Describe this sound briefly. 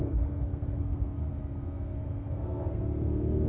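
BMW 760i's twin-turbo V8 under hard acceleration.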